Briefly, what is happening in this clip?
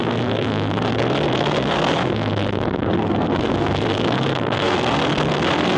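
Quad bike engines at racing speed, their pitch rising and falling again and again as they rev up and back off.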